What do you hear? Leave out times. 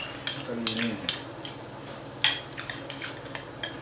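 Spoons and chopsticks tapping and clinking against bowls and dishes while people eat: a few scattered light clicks.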